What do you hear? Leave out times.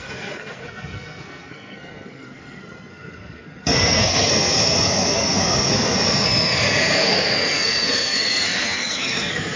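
Dassault Rafale fighter's twin Snecma M88 turbofan engines on landing: a steady jet whine over rushing noise.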